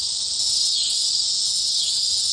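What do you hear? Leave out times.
Chorus of singing insects.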